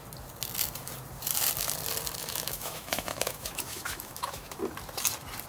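Hands wedging a spacer under a battery pack and pressing the pack and its cables into the battery compartment of a small electric bike's frame: a run of rustling, crinkling and small clicks and knocks.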